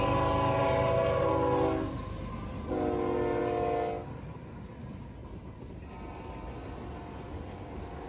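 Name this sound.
freight train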